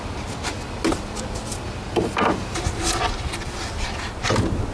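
Plywood pieces being handled on a wooden workbench: a handful of sharp wooden knocks and clatters, the loudest about two and a half and four and a half seconds in, with light rubbing between.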